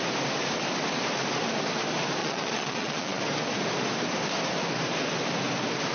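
Steady rush of water in a flooded, stone-lined mine drainage culvert.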